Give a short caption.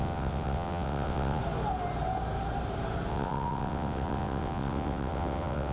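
Hanshin 5500-series electric train running, a steady loud rumble with whining tones that slide up and down in pitch.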